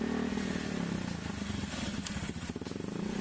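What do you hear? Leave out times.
Honda Vario 150 scooter's single-cylinder engine running through an aftermarket copy ('KW') muffler: idling.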